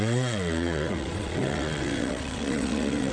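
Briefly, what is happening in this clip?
Motor vehicle engines running and revving, their pitch rising and falling again and again.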